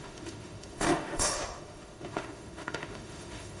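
A cloth-wrapped pistol set down on a props table among plates and cutlery: two sharp knocks about a second in, half a second apart, the second with a short metallic clink.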